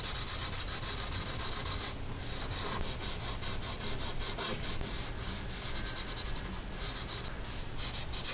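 Charcoal on drawing paper: fingers rubbing and a charcoal stick stroking the sheet in rapid, repeated scratchy strokes, with a short pause about two seconds in.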